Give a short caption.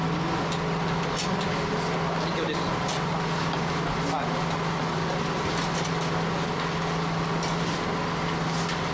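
Steady low hum under indistinct murmured voices.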